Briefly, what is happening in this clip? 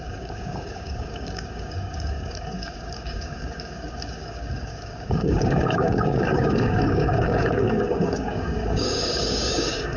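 Scuba diver breathing on a regulator underwater.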